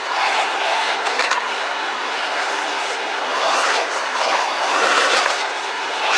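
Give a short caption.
An Axial SCX10 Deadbolt RC rock crawler's stock brushed motor and gearing whine in three throttle bursts, rising and falling in pitch, as its tyres scrabble over leaves on a rock step. A steady rushing hiss sits behind it throughout.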